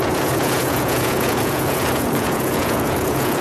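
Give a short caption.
Motorcycle engine running while riding, its note shifting in pitch a couple of times as speed changes, with wind rushing over the microphone.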